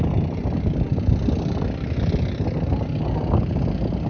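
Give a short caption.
Motor outrigger boat's engine running steadily while towing, mixed with wind noise on the microphone.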